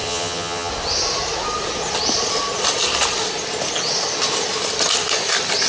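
Dry leaf litter crackling in several short clusters, the loudest a little past halfway, as a baby macaque moves about on it. A faint high chirp repeats every couple of seconds behind it.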